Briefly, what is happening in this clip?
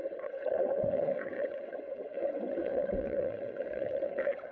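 Muffled underwater sound heard through a submerged action camera's waterproof housing: gurgling and bubbling water over a steady hum, with low thumps now and then.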